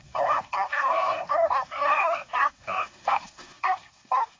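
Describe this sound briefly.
A pack of beagles baying on a rabbit's scent, a rapid, overlapping stream of short cries from several hounds at once.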